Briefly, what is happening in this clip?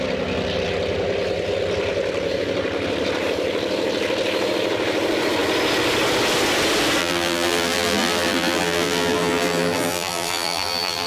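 DA-class diesel-electric locomotive working a train, with a J-class steam locomotive in the consist: a steady engine drone over the clatter of wheels on the rails.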